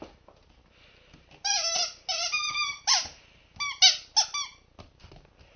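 A rubber squeaky toy squeaked repeatedly as a puppy bites it: about six high-pitched squeaks, starting about one and a half seconds in and ending around four and a half seconds in.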